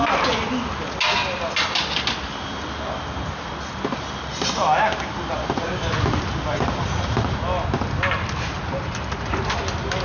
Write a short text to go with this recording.
construction workers peeling off the outer layer of a apartment building, pounding it with hammers and chisels. parts of the shell falling a few levels down, hitting and ringing on the scaffolding as if they were in a pachinko game. workers shouting at eachother.